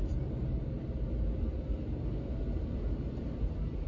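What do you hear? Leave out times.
Low, steady rumble of a car driving at low speed, heard from inside the cabin: engine and tyre noise on a wet road.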